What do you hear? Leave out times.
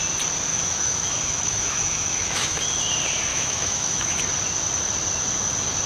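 Insect chorus: a continuous high-pitched drone holding one steady note, over an even background hiss, with a couple of brief clicks.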